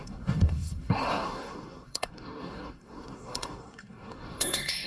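A person breathing hard after landing a largemouth bass, with soft puffs of breath and small handling noises. Two sharp clicks come midway, and a brief high ringing chirp sounds near the end.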